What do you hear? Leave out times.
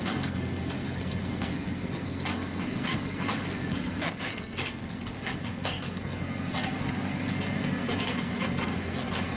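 Burning straw bales crackling and popping over the steady low running of a diesel engine, most likely the farm loader.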